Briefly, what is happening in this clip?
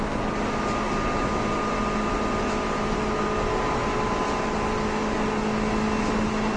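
Tobu 9000 series electric train running at a steady speed: a constant rumble of wheels on rail with steady motor whine tones over it.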